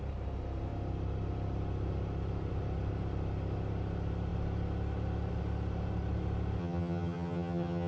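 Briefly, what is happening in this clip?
Motorcycle engine breathing through an Akrapovic header and the stock muffler, recorded onboard while riding.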